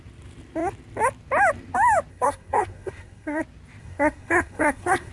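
Young black puppy whimpering: a string of about a dozen short, high whines, each rising then falling in pitch, starting about half a second in.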